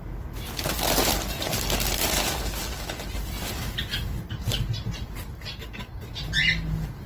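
Rustling and shuffling, loudest about a second in, then a single sharp knock. A short bird chirp comes near the end.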